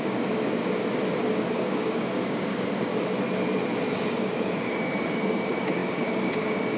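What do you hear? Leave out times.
Steady flight-deck noise of a Fokker 100 airliner in flight on approach. It is a constant rushing hiss of airflow, air conditioning and engines, with several steady whining tones through it.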